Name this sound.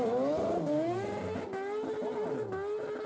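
motorcycle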